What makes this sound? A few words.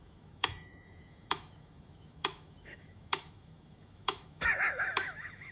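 ticking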